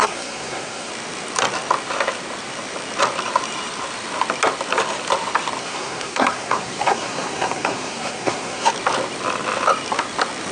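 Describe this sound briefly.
Irregular wooden clicks and knocks from a handmade wooden model threshing machine as its metal hand crank and moving parts are worked.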